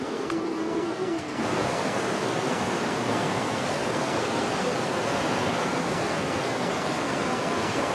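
A cow lowing briefly at the start, then, after a sudden change a little under one and a half seconds in, the steady rushing of a mountain stream.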